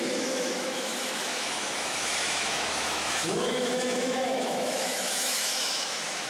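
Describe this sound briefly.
Several R/C racing truggies running flat out with a buzzing engine note.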